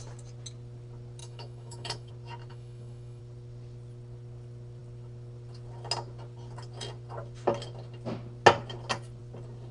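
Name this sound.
metal tools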